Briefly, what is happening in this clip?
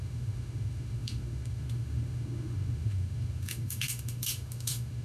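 Snow crab leg shell being cracked and pried apart by hand: a few small isolated cracks.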